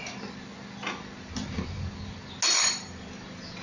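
Metal tools or parts clinking with a few light clicks, then one loud, sharp metallic clatter about two and a half seconds in, lasting about a quarter of a second.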